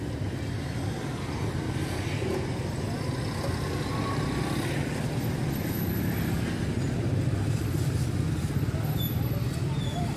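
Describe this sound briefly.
Street ambience: a steady low rumble of road traffic and motorbikes, with people talking in the background.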